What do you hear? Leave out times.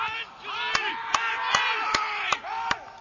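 Football spectators shouting and chanting.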